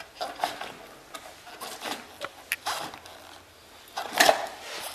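Bundle of wiring being pushed by hand through an opening in a car's sheet-metal body: irregular rustling, scraping and clicking, loudest about four and a half seconds in.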